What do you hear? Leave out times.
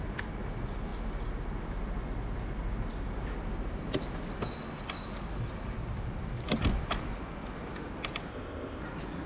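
Bicycle riding over pavement: a steady low rumble of tyres and wind.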